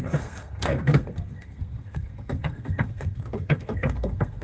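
Irregular small clicks and knocks of plastic engine-bay pipes and connectors being handled and pushed into place, a few louder ones near the start and about a second in.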